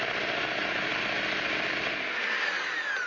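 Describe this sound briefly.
Electric hand mixer running steadily.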